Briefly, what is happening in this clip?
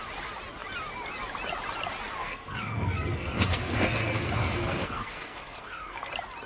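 Gulls calling again and again over the steady wash of ocean waves.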